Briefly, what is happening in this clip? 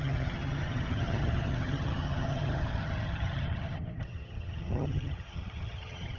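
Farm tractor engine running continuously as it works the field, its pitch and loudness rising and falling with the load.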